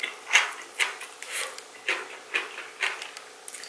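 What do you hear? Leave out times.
Close-miked chewing.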